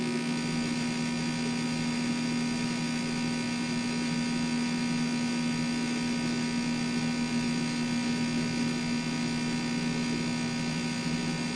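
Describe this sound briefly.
Steady electrical hum made of several constant tones, the strongest of them low-pitched, with no chewing or other events standing out.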